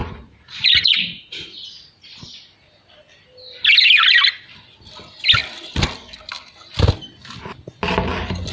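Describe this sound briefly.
Pet budgerigars chirping and chattering in short bursts of warbling calls, with pauses between the bursts. A few sharp clicks come in among them.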